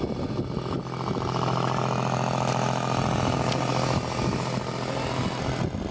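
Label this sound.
motor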